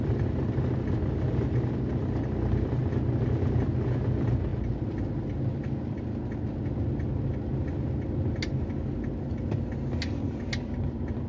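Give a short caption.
Steady low rumble of a car's engine and tyres on a wet road, heard inside the cabin while driving slowly in rain.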